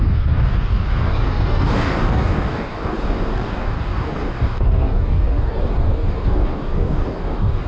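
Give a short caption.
Strong wind buffeting the microphone over surf washing against shoreline rocks.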